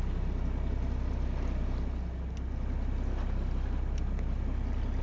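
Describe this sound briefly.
Steady low rumble of wind and a fishing boat at sea.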